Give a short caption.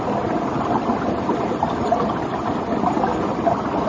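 Brook water running under winter ice: a steady flow of water with constant small trickles, no single event standing out.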